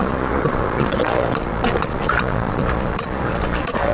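Freestyle scooter hopping up concrete steps, its wheels and deck landing on each step with a series of irregular sharp clacks over a steady outdoor background noise.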